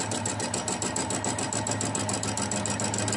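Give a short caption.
Old engine lathe running with a crankshaft spinning in its chuck: a steady motor and gear-train hum.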